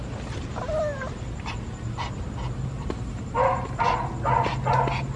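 Small dog whining with short high calls: one gliding call about a second in, then four quick calls in a row near the end.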